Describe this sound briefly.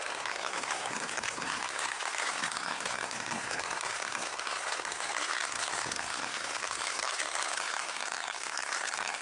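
Heavy rain falling steadily: a dense hiss of countless small drop impacts.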